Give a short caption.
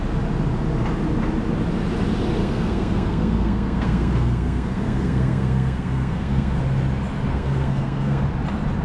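City street traffic: vehicle engines running.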